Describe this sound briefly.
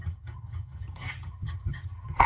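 A black Labrador and a Shiba Inu moving about on a mat-covered floor.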